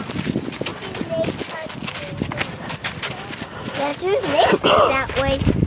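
Young children's high-pitched voices babbling and calling out without clear words, loudest about five seconds in, over light footsteps on a dirt trail.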